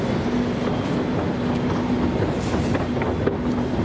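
Metro escalator running: a steady mechanical rumble with a humming tone that pulses on and off about twice a second, and scattered light clacks from the moving steps.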